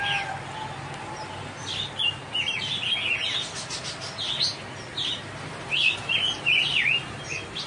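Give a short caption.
Small birds chirping and calling repeatedly, in short high chirps and warbles, over a steady outdoor background.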